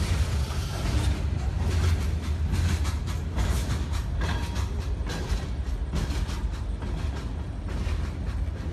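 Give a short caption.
Freight train rolling past at close range: a steady heavy low rumble with repeated clanks and clatter from wheels and cars.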